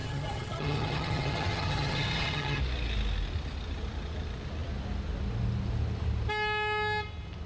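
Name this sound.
car horn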